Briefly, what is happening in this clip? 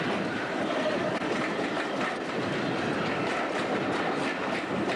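A passenger train running along the track, heard from an open carriage window: a steady rolling rumble with the clickety-clack of the wheels over rail joints.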